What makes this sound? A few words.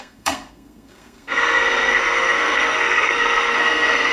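hydraulic pump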